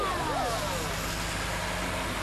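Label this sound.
siren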